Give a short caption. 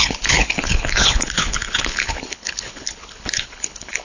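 A dog chewing and biting raw meat fed from the hand, close up: a quick, continuous run of wet chomps, snaps and crunches.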